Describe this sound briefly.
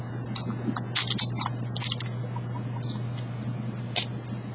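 Small clicks and scrapes of a CR1616 coin-cell battery being pressed into the battery holder of a Honda remote key and pushed against its contacts.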